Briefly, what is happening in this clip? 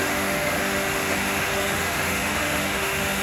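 Engine of a small remote-controlled mobile home tug running steadily as it moves a doublewide section, with a higher tone that comes and goes over the engine note.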